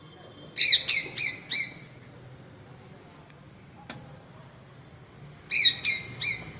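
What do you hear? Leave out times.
A small bird calling.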